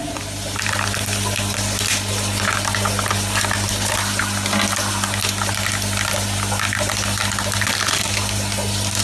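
Thin plastic plant cup crinkling and crackling in the hands as it is squeezed and worked to push out a clump of Eleocharis sp. mini, a dense run of irregular sharp clicks starting about half a second in. A low steady hum sits underneath.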